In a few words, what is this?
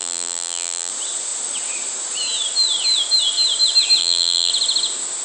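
birds and insects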